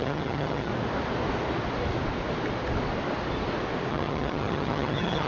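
Steady rush of rough water and surf breaking in the inlet below, with wind noise on the microphone.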